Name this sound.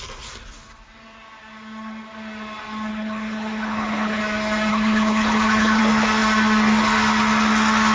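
engine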